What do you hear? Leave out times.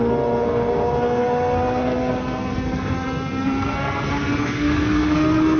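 Kawasaki ZX-14R inline-four engine running at road speed. Its pitch dips slightly early on.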